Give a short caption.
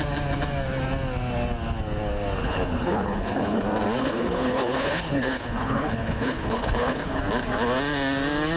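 Yamaha YZ125 two-stroke dirt bike engine under way on a woods trail.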